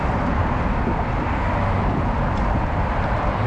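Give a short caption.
Steady rushing wind on a bike-mounted action camera's microphone while riding, mixed with road traffic noise.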